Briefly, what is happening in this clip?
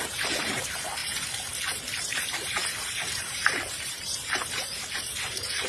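Water trickling and splashing irregularly as a raccoon rubs and dabbles its front paws in it.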